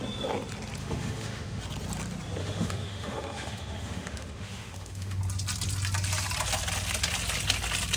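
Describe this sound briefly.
Street-side cooking ambience: a steady low rumble.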